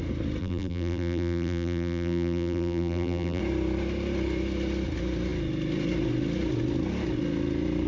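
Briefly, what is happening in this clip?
KTM 990 Adventure S's 999 cc V-twin engine running under way, its note rising and falling again and again with the throttle.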